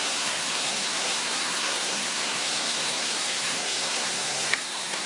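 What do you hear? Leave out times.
Indoor waterpark ambience: a steady rush of falling and splashing water from the water slides and water-play structure.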